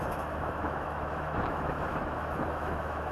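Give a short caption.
A car engine running quietly, heard from inside the cabin.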